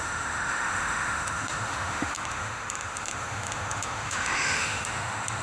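Fan-fed wood fire in a BioLite CampStove burning with a steady rushing noise, with scattered sharp crackles and pops from the burning wood.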